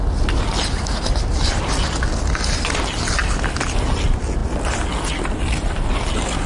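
Kids playing hockey: irregular clacks and scrapes of play over a steady low rumble.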